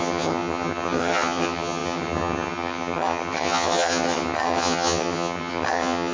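Irregular clinks, knocks and scrapes as thick ground urad dal batter is scraped out of a mixer-grinder jar and the jar is tapped against a glass bowl, with a busy run of clinks in the middle and one sharp knock near the end.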